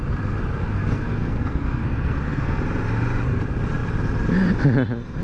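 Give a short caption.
Riding noise from a Kawasaki Versys 650 cruising steadily at about 60 km/h: wind rushing over the camera's microphone on top of the parallel-twin engine running.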